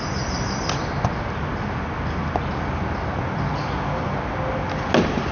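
Light handling clicks over a faint steady outdoor background, with one sharp, louder click about four and a half seconds in and another just before the end.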